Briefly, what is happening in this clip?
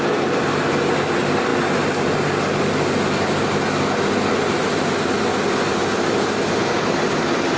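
Steady drone of a city bus's diesel engine with tyre hiss on a wet road, heard from inside the cabin while cruising along the highway.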